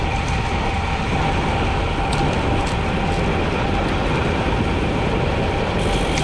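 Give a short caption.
Wind rush on the microphone and tyre noise from a bicycle ridden at speed, steady and unbroken.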